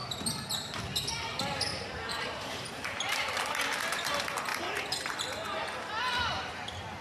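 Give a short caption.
Basketball bouncing repeatedly on a hardwood gym floor during play, mixed with scattered shouts and voices from players and spectators.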